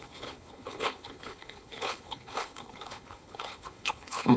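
A person chewing battered fried food close to the microphone: soft, irregular crunches and wet mouth sounds, with a louder moment near the end.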